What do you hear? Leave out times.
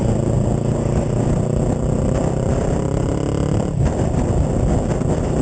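1999 Kawasaki ER-5's parallel-twin engine through a short Delkevic Mini 8-inch slip-on exhaust while riding.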